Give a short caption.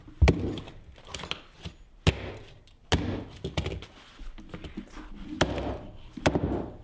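Claw hammer smashing an old mobile phone on a workbench.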